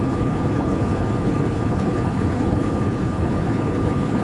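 Airbus A320 cabin noise on approach: a steady rumble of engine and airflow heard from a seat over the wing, with a thin steady tone running above it.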